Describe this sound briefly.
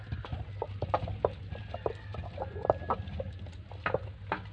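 Stone grinder in a round stone grinding basin, worked by hand to crush wet chopped banana flower: a run of short, irregular knocks and scrapes of stone on stone.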